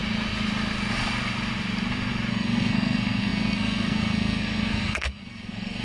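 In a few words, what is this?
ATV engine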